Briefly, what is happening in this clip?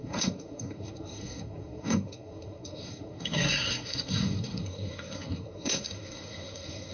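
Pipe and lighter handling: a few small clicks and a breathy draw.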